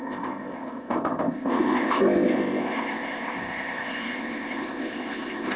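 A few knocks, then a vacuum cleaner comes on about one and a half seconds in and runs steadily as its floor nozzle is pushed over a hard floor.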